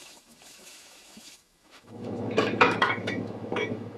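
Paint stripper poured from a jug into a plastic tub of metal saw castings, a faint liquid hiss. About two seconds in a low steady hum starts, and the metal parts clink and knock against each other and the tub as they are handled.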